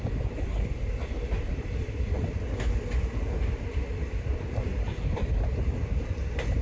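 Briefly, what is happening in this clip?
Lionel O-gauge model train running on three-rail tubular track: a steady rumble with irregular clicks of the wheels over the rail joints.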